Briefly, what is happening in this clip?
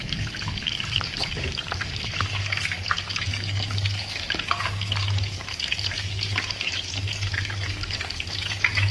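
Avocado halves deep-frying in hot oil in an aluminium wok.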